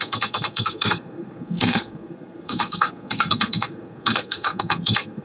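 Typing on a computer keyboard: quick runs of key presses in about four bursts with short pauses between them, and one louder single strike about two seconds in.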